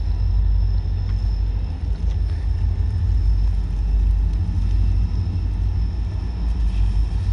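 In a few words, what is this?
drone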